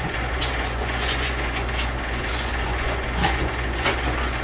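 Paper pages of a hardcover book being leafed through, with a few faint brief rustles and flicks, over a steady low hum.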